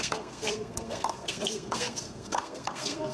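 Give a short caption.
One-wall handball rally: the ball smacks sharply and irregularly off players' hands and the wall.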